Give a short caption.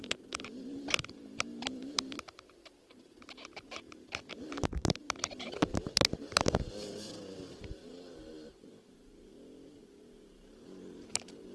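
Dirt bike engine running at low revs, its pitch rising and falling as the throttle changes, with frequent clicks and knocks from the bike jolting over a rough trail.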